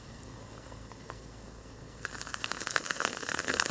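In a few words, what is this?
fire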